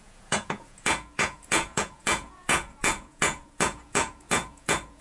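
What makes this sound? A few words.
hammer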